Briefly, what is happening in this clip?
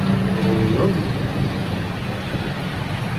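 A road vehicle's engine running at low speed in slow traffic, heard from inside as a steady low rumble, with voices talking now and then.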